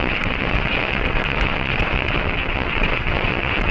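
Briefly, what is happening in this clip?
Steady wind rush over the microphone of a camera on a moving motorcycle, with the bike's engine and road noise running faintly underneath.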